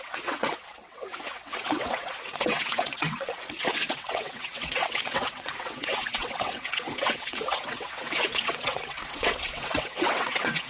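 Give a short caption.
Water being scooped out with a dipper and thrown aside: irregular splashes, one after another.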